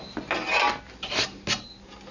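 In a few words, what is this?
hand saw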